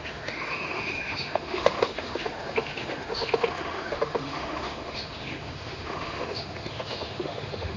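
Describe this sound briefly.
A group of ducklings calling with a few short peeps while their bills tap and dabble at the waterer's tray and the metal bowl, making many small clicks, some in quick runs.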